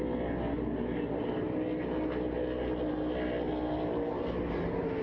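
Offshore race boats' engines running at speed in the distance, a steady multi-toned drone with no break.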